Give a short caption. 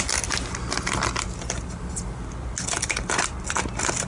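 Pokémon trading cards and plastic being handled.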